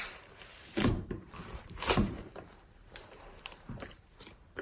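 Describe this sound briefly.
Hands folding and squeezing glossy slime mixed with foam beads. It gives irregular squelches, with sharp clicks and pops as air pockets burst and beads are pressed.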